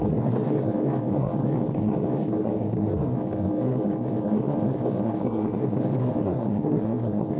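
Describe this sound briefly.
Motorcycles riding at road speed: wind rushing over the microphone on top of a steady engine hum.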